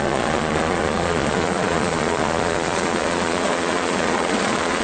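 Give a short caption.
Eurocopter AS350 Écureuil helicopter hovering and manoeuvring low with a load slung on a long line.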